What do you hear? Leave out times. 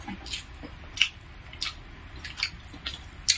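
Two people eating chicken curry and rice with their hands: an irregular run of short, wet smacks and chewing clicks, with fingers squishing rice.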